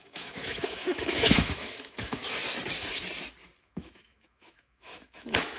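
A polystyrene foam shipping box being handled and slid about, a dense rubbing and scraping of foam for about three seconds. After a short pause, a few sharp clicks near the end as scissors begin cutting along the box's taped seam.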